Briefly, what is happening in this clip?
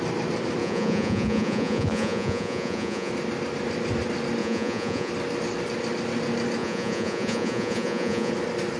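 A steady machine hum.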